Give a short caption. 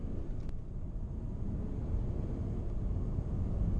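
Ford Mondeo ST220's 3.0 V6 in steady, relaxed driving, heard from inside the cabin, where a steady low road and tyre rumble drowns out most of the engine.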